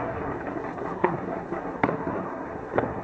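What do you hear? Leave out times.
Aerial firework shells bursting.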